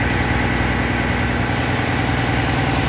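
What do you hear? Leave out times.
Detroit Diesel Series 60 engine of a 2001 American LaFrance Eagle tower ladder truck running steadily, with a steady high whine over it, while the aerial boom is being raised. The engine note shifts slightly a few times.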